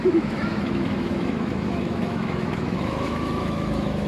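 Steady street traffic noise with a short bit of voice right at the start.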